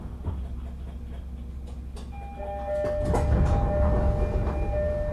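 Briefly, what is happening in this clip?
Running sound inside a JR 205-600 series electric train slowing for a station stop: wheels clicking over rail joints under a steady rumble.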